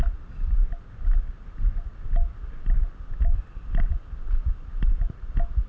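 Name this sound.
footsteps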